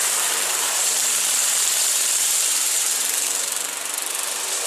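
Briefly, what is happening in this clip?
Craftsman 21-inch push mower with a Briggs & Stratton 550-series 140cc engine running steadily while cutting thick, overgrown grass, its pitch wavering a little under the load.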